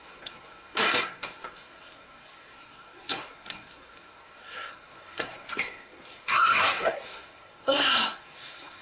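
Irregular knocks and creaks from a home weight bench's leg-extension attachment being worked, with the loudest knocks about six and a half and eight seconds in, the first carrying a brief squeak. A faint low hum runs underneath.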